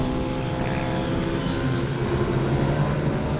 Soundscapes > Other
Supermoto Polish Championship - May 2025 - vol.4 - Racing Circuit "Slomczyn"
Recorded on TASCAM - DR-05X; Field recording on the Slomczyn racetrack near Warsaw, PL; Supermoto Championship;
bikes, racetrack, slomczyn, supermoto, tor, warszawa